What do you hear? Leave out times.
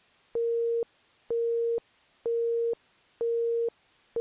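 Isochronic tone.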